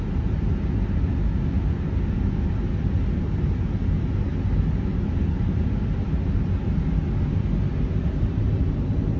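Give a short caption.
Steady cockpit noise inside an Airbus A320 on the ground: a constant low rumble and hiss with a few faint high tones, from the aircraft's ventilation and running systems.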